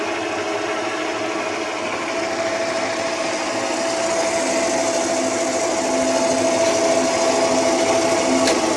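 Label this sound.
stand mixer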